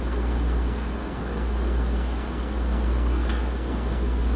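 A steady low hum that swells and eases slowly, with a faint hiss above it.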